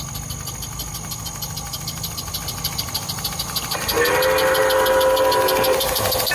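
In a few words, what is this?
steam whistle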